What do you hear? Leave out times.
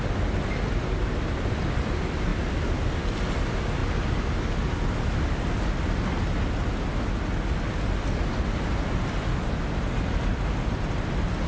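Wind buffeting the microphone on a large ferry's open deck over the steady rumble of the ship.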